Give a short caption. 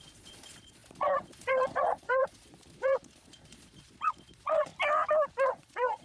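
A pack of beagles baying and yelping together while running a rabbit's scent trail, several dogs giving voice at once and breaking off briefly a few times.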